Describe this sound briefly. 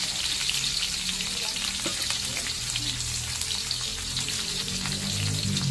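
Sliced garlic, chillies and lemongrass sizzling in hot oil in a steel wok.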